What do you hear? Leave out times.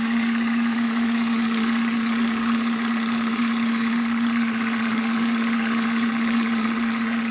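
Graupner 5000 model steam engine running steadily, driving a small water pump, with a constant hum and mechanical clatter. Water from the pump's hose splashes into a bucket.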